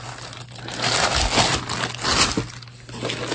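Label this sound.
plastic bag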